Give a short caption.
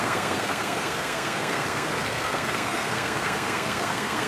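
Mountain stream rushing steadily.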